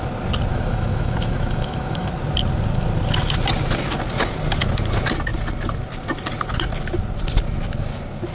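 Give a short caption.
Hands handling a plastic servo hatch cover against an RC model airplane's covered surface: scattered light clicks and taps, with a sharp click late on, over a low steady rumble.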